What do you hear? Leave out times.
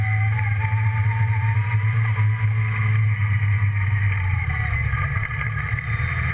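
Redline Revolt off-road buggy's engine running under load while driving on a dirt track, a steady drone whose pitch rises and falls with the throttle.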